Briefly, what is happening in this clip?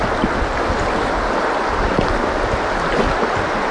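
Steady rush of fast-flowing stream water around a drifting boat.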